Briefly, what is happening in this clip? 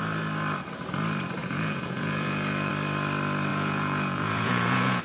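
Dirt bike engine being revved up and down as it climbs a steep dirt hill, its pitch rising and falling several times.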